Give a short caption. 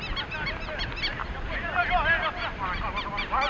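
A flock of birds calling, many short calls overlapping in bunches.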